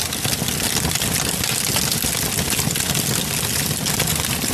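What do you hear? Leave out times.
Wood fire crackling and popping in the firebox of a large wood-fired wok stove, over a low steady rush.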